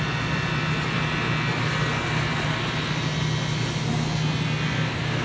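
Haas 5-axis CNC machining centre milling an aluminum part under coolant. A steady low hum carries a high whine of several tones from the spindle and cutter, over a hiss of coolant spray.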